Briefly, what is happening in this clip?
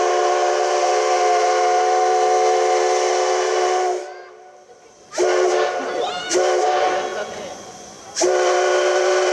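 Steam whistle of the JNR Class C56 steam locomotive C56 160, a chord of several notes.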